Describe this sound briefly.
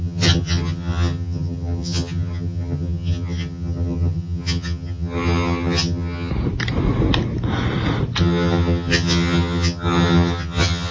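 Handling noise from working at toy packaging: scattered light clicks and taps over a steady low hum.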